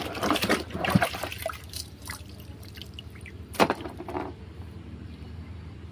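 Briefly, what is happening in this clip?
Water splashing and pouring in a plastic bucket as a motorcycle chain is rinsed by hand, lifted out and dunked again, in uneven bursts.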